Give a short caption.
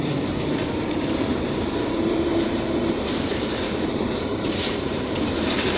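ZiU-682G trolleybus heard from inside while it drives.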